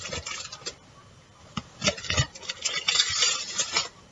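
A chef's knife cutting through baked magic cookie bars, with the nut-and-coconut topping crunching and the aluminium foil beneath crinkling. There are a few short crackles in the first second, then a denser spell of crackling from about two seconds in until near the end.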